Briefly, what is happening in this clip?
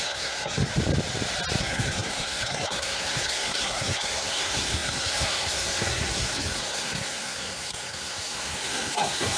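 Hunslet Austerity 0-6-0 saddle tank steam locomotive working a passenger train towards the listener, with a steady hiss of steam.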